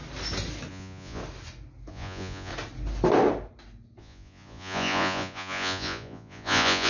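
Handling noises from rummaging in a cardboard box: cardboard and packing material scraping and rustling, with a single loud thud a little under three and a half seconds in.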